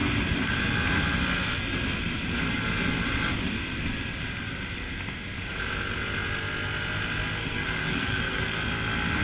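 Yamaha WR 125 X single-cylinder engine running steadily under way, with wind noise over the on-board microphone. The engine eases off slightly about halfway and then slowly picks up again.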